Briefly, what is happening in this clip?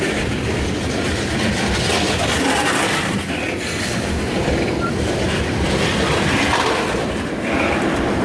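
Freight train cars rolling past close by: a loud, steady rumble with repeated clacks of the wheels over the rail joints.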